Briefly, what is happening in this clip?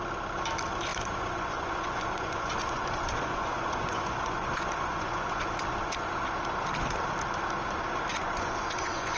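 A steady hum with several constant tones runs throughout, broken by irregular sharp clicks and taps, typical of a blackbird's bill pecking mixed grain on a wooden bird table right beside the microphone.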